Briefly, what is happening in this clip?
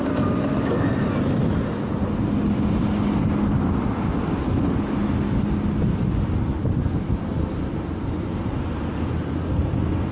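Heavy diesel earthmoving machinery (large excavators and off-highway dump trucks) running steadily, its engine note shifting a couple of times.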